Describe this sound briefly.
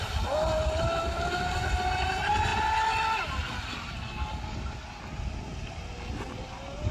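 Twin Leopard 2650 kV brushless motors of a 33-inch Cal Craft RC speedboat whining as it runs across the water.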